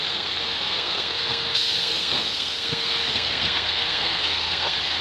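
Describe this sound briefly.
Railway track maintenance machine working on the track.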